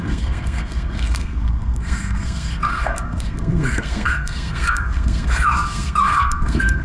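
Felt-tip paint marker squeaking against a smooth, glossy sign as a tag is drawn: a run of short squeaks starting about two and a half seconds in, some dropping in pitch, with a steady low rumble underneath.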